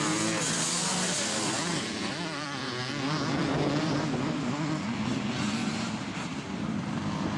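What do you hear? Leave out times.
Engines of vintage twin-shock motocross bikes revving on the track, with several engine notes overlapping and rising and falling in pitch as the riders open and close the throttle.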